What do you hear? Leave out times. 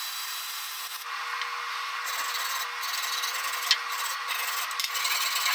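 A hand wire brush with a wooden handle scrubbed back and forth over freshly MIG-welded aluminum, cleaning the bead.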